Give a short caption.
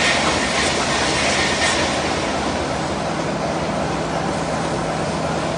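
Diesel locomotive engine idling steadily with a low, even hum.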